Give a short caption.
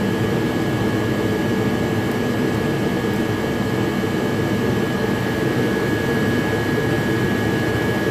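Steady whooshing machine drone with a constant high-pitched whine, like a fan or blower running.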